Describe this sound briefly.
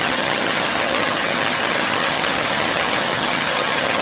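Wide, stepped waterfall pouring over rock ledges: a steady, even rush of falling water, mostly hiss with little deep rumble.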